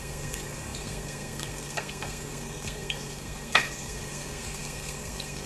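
Spinach fritters shallow-frying in oil in a frying pan: a steady quiet sizzle over a low hum, with a few light utensil clicks and one sharp click about three and a half seconds in.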